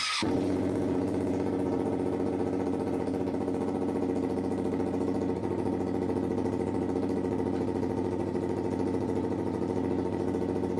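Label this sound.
motorcycle engine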